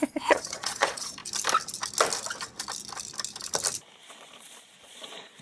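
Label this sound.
baby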